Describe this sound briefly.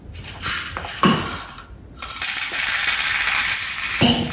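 Plastic toy dishes and small stainless steel bowls clattering as a toddler handles and knocks them about, with dry grains rattling and scattering. The sound comes as irregular clicks and knocks, with longer rustling stretches.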